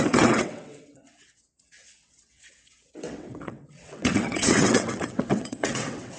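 Loud rustling and rubbing of a handheld phone being moved close to its microphone, in two long bursts: one near the start and a longer one from about halfway on.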